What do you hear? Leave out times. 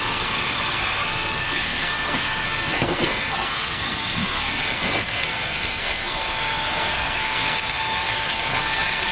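Ecolumix cordless handheld vacuum cleaner running steadily with a high motor whine, its bare nozzle sucking sand and grit from a car's carpeted floor mat, with occasional clicks as grit is drawn in.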